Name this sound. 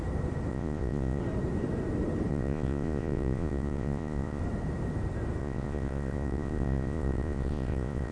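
engine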